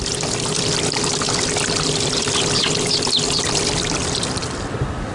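Water pouring and splashing steadily, cutting in abruptly and fading out about four and a half seconds in, with a faint steady hum beneath it.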